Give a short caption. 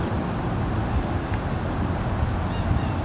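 Steady outdoor background sound: a low rumble with a thin, steady high buzz over it and a few faint short chirps.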